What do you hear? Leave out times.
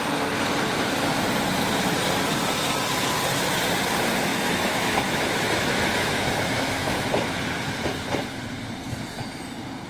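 A Class 150 Sprinter diesel multiple unit runs past.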